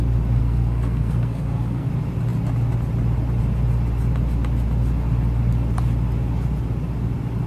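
Steady low hum or rumble, with a few faint ticks over it.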